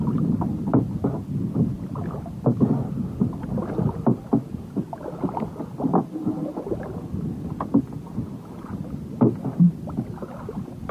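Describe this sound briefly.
Choppy water lapping and slapping against a small boat's hull.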